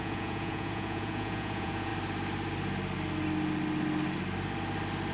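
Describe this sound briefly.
Komatsu PC50UU mini excavator's diesel engine running under load as it crawls on its tracks onto a truck's trailer. Its pitch steps up and down as the controls are worked.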